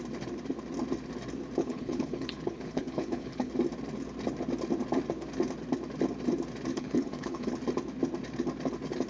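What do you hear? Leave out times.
Water at a good rolling boil in a Topwit glass electric kettle: a low, steady bubbling rumble crowded with quick irregular pops.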